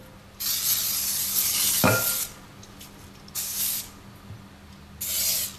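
Aerosol butter-flavored cooking spray hissing into a glass bowl: one long spray of about two seconds, then several short bursts. A single sharp clink about one and a half seconds in.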